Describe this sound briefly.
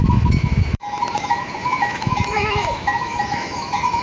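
A flock of sheep on the move with their bells ringing steadily, broken by a few short low rumbles.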